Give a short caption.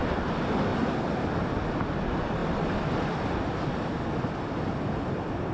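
Steady rushing of whitewater in a creek rapid, an even unbroken roar of water.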